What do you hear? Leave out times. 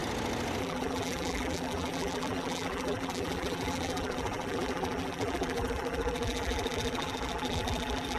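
AJITCL high-speed loop (towel) embroidery machine running at full speed, its needle heads stitching with a steady, fast, even mechanical beat over a constant hum.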